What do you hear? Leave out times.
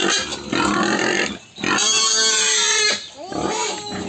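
Pigs squealing and grunting again and again.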